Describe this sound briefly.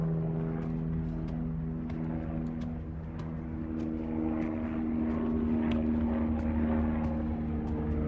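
Propeller aircraft engine droning overhead, a steady multi-tone drone whose pitch shifts slowly as it passes.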